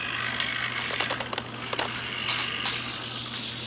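Rapiro robot's small hobby servos whirring and clicking as it turns its body to the left, over a steady low hum.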